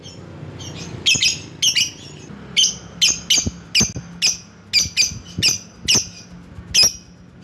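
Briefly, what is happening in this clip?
Lovebird calling in quick runs of short, shrill chirps.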